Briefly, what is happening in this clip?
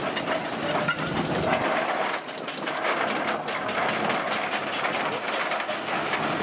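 Steam traction engines and a Sentinel steam tractor driving past: steam hissing and exhaust chuffing over a steady rhythmic mechanical clatter.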